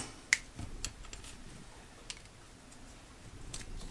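Light clicks and taps of small rod-building parts being handled: a reel seat and winding check fitted onto a rod blank. A few sharp clicks in the first second, then softer scattered ticks.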